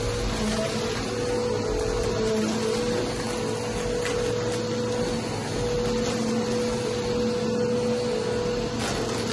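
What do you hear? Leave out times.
Upright vacuum cleaner running steadily over a low-pile area rug, its motor holding an even hum over the rush of suction. A few short clicks come through as it passes over crumbs on the rug.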